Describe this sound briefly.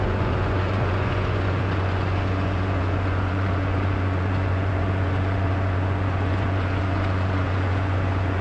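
1998 Bombardier (Prinoth) BR-160 snowcat's engine running steadily as the machine drives and pushes snow with its front blade.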